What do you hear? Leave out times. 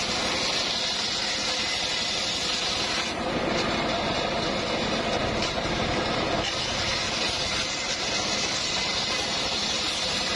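Homemade table circular saw running steadily, ripping planks lengthwise; a high whine from the blade cutting the wood comes and goes in several long stretches as each plank is fed through.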